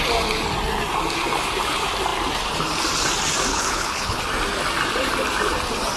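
Fountain water jets arcing and splashing into a shallow pool, with low jets bubbling up from the water surface: a steady splashing of water.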